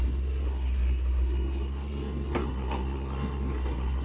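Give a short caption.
Sunward SWE210 excavator's diesel engine running steadily under load, with its hydraulic pump howling as the loaded bucket swings over and dumps soil into a dump truck.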